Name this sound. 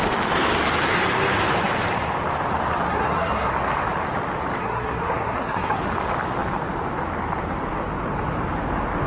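vehicle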